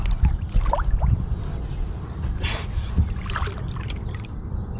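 Water sloshing and splashing against a boat's side as a musky is held in the water by hand to revive it for release, over a steady low rumble.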